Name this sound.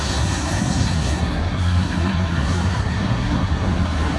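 freight train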